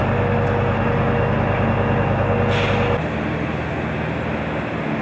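Heavy lifting-plant engine running steadily, with a low hum and a thin steady whine above it. A short hiss comes about two and a half seconds in. Half a second later the sound drops to a quieter, steadier machinery drone.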